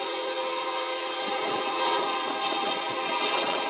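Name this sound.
train horn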